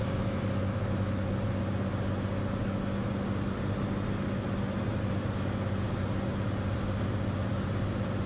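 Steady drone of a light aircraft's piston engine and propeller heard inside the cockpit, with cabin wind noise and a faint high whine, on approach to land.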